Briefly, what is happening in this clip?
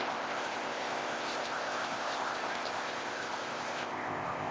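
Steady hiss of rain and passing highway traffic, with tyres on wet road. The sound shifts abruptly several times, at each change of shot.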